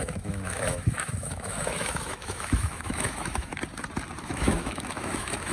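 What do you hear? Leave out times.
Crumpled brown kraft packing paper rustling and crinkling as a hand digs through a cardboard shipping box.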